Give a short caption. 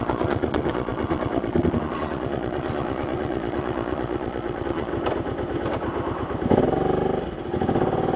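4x4 ATV engine running at low, steady revs with an even throb.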